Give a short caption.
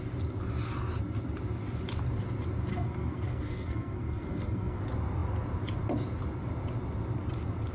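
Knife and fork cutting a burger on a plate.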